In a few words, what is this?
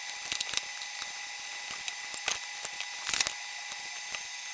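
plastic modules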